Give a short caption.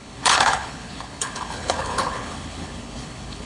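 Knocks and clicks of an electric fan's motor and parts being handled.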